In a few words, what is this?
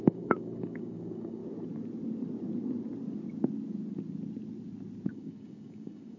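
underwater microphone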